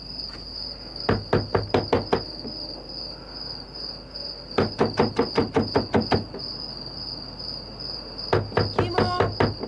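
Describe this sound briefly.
Crickets chirp steadily throughout.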